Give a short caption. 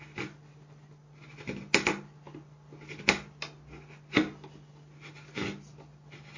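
A Mora Companion MG carbon-steel, scandi-ground knife shaving curls off the corner of a pine block.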